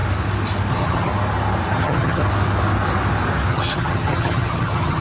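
Steady low hum with an even rushing noise over it, like a running machine.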